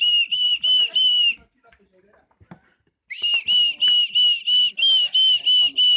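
A person whistling a quick run of short, identical notes, about three a second, of the kind used to call cattle along. There are six notes, a pause of nearly two seconds, then about eleven more.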